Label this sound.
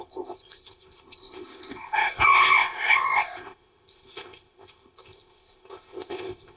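rooster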